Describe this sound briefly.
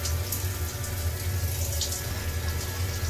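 Water running steadily from a shower, an even hiss over a low hum.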